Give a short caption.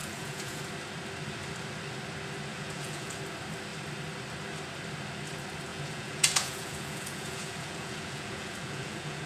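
Metal spatula stirring and tossing fried rice in a wok, over a steady hum.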